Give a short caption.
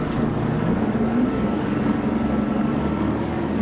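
Cummins ISL9 diesel engine and ZF six-speed automatic transmission of a 2011 Nova Bus LFS, heard from inside the passenger cabin while the bus is under way. The engine note rises and falls several times as the bus accelerates, shifts and slows, with a faint high whine gliding in pitch.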